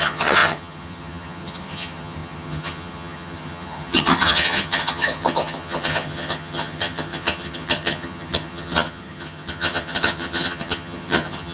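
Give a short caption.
Stainless steel still parts clanking and clinking against each other as the column is fitted onto the pot lid.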